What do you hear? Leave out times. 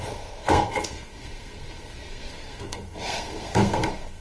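Two short plastic clicks.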